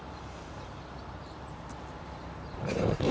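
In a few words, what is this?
tiger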